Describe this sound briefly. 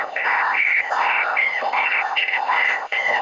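White-breasted waterhens giving territorial calls.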